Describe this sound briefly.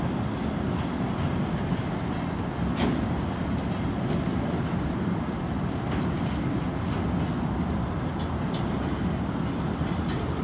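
Freight train of hopper wagons rolling past.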